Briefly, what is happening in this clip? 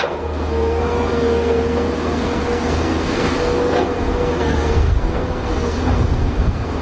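Heavy diesel earthmoving machine running under load, with a steady whine over the engine's rumble and scattered metallic clanks and knocks.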